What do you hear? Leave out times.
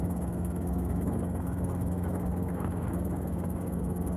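Robinson R22 helicopter heard from inside its cockpit, engine and rotors running steadily while it holds a low hover. A strong, even low hum with a rumble under it and a faint high whine above, unchanging throughout.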